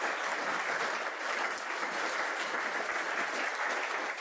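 Audience applauding, a roomful of people clapping steadily.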